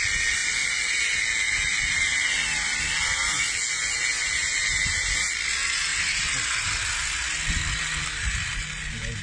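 A small electric angle grinder runs steadily with a high whine while its disc cuts through a bone wedged in a dog's mouth. The pitch wavers as the disc bites, and the sound eases off over the last couple of seconds.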